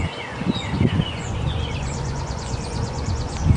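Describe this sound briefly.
Songbirds chirping.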